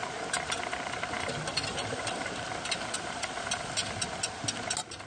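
Underwater sound on a coral reef: a steady droning hum with many irregular sharp clicks and crackles over it.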